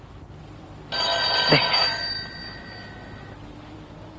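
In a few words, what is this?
telephone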